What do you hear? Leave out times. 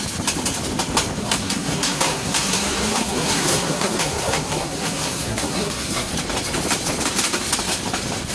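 Meter-gauge passenger train running at speed, heard from aboard a carriage: a steady loud rumble with the wheels clacking over the rail joints.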